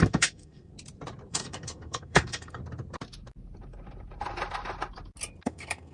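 Scattered clicks and knocks of metal parts being handled as a table saw's steel front fence rail is fitted and a small hand tool works at the table edge, with two sharper knocks about half a second and two seconds in.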